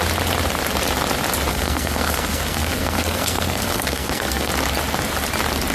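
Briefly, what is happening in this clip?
Heavy rain falling steadily and pattering on surfaces, with scattered sharper drop ticks.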